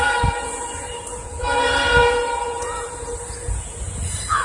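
WDM3D diesel locomotive's air horn sounding two held blasts, the second a little longer than the first. A crow caws near the end.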